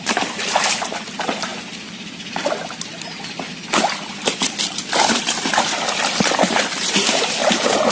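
Shallow pond water splashing and sloshing as a large fish thrashes in a cast net being hauled in. Scattered splashes at first, growing denser and louder from about five seconds in.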